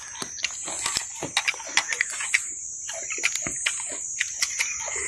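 Scattered light clicks and handling noises over a steady high-pitched buzz.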